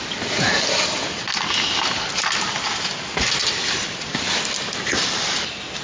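A scattered run of light clicks and knocks, with one duller, heavier knock about midway, quietening about five and a half seconds in.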